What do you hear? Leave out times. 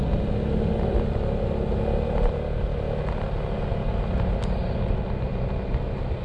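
Motorcycle engine running steadily while riding along, with road and wind rumble on the onboard camera microphone.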